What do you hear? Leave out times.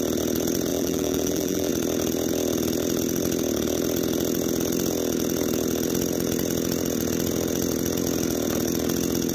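Neo-tec NCS5800 58cc two-stroke chainsaw running at a steady speed without a break.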